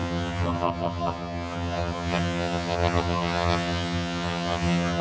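Breaking tidal-bore waves rushing and splashing around a canoe, with wind buffeting the microphone.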